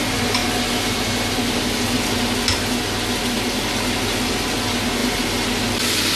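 A metal ladle clinks twice against a ceramic bowl as soup is ladled in, the second clink sharper. A steady mechanical hum runs underneath.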